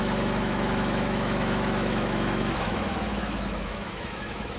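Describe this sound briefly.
Air-cooled 21 hp Briggs & Stratton V-twin four-stroke running on an outboard conversion.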